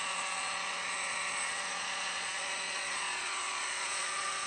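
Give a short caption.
Amseco BZ54VT electromechanical motor horn sounding continuously on fire alarm: one steady, raspy, pretty loud buzzing horn tone. The panel is in continuous alarm after a manual pull station was pulled.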